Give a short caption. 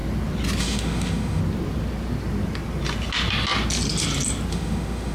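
Craft supplies handled on a tabletop: light rustling.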